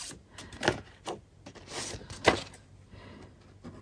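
Scissors snipping through a sheet of marbled paper: about five short, faint cuts in the first three seconds, the loudest about two and a half seconds in.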